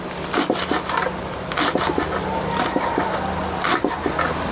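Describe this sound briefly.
Kitchen knife chopping papaya leaves on a wooden block.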